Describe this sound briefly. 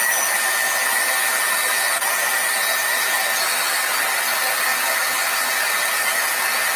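Craft heat gun blowing steadily, a fan-driven airy hiss, as it melts white embossing powder to heat-set it over stencilled ink.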